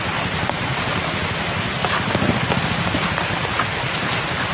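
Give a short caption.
Steady outdoor hiss, like light rain, with scattered sharp ticks and clicks.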